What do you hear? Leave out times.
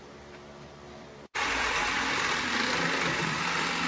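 Corded reciprocating saw cutting through steel square tubing.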